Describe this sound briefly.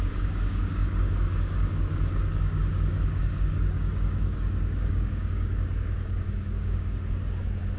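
Diesel engine of a large work lorry running steadily at idle, a low rumble.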